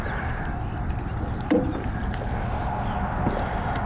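Low, steady outdoor background noise with one sharp knock about two seconds in.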